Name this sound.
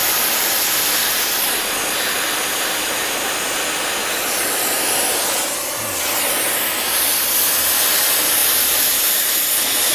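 welding torch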